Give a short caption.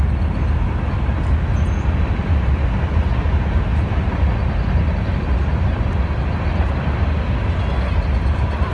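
Wind buffeting the microphone outdoors: a steady, uneven low rumble that carries on throughout.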